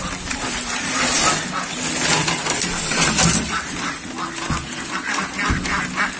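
Domestic ducks quacking, a chorus of short calls in quick runs that grow busier in the second half, with rain falling.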